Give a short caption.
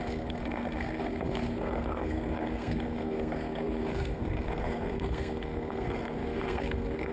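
Water rushing and splashing against the bow of a racing kayak under way, heard up close at the hull, with a steady low hum underneath and an occasional knock.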